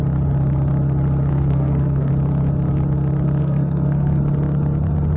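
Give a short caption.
Yamaha MT-07's 689 cc parallel-twin engine running under way, heard from the rider's seat without wind noise. Its pitch shifts up and down several times as revs change.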